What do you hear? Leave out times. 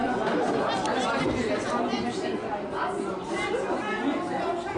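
Several spectators talking at once near the camera, overlapping conversational chatter with no single clear voice.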